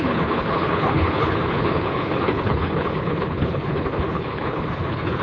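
Heavy rain on a moving car, heard from inside the cabin: a steady, dense hiss of rain hitting the roof and windshield, mixed with wet road noise.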